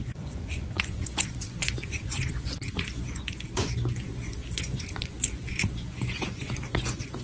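A cat chewing and crunching food, a quick run of irregular sharp crunches, faint.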